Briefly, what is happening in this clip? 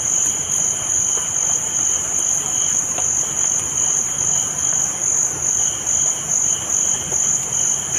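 Insects chirring without a break: a high, evenly pulsing trill.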